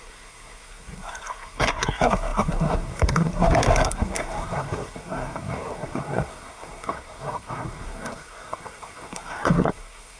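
Underwater knocks, clicks and scraping picked up through a camera housing as a speargun-carrying diver moves among sunken branches. A sharp loud knock comes about one and a half seconds in, followed by a couple of seconds of rushing noise, then scattered clicks, and another sharp knock near the end.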